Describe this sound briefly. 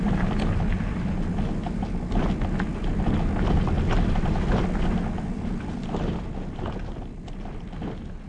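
Wind buffeting a handlebar-mounted camera's microphone as a loaded bikepacking bike rolls along a dirt trail.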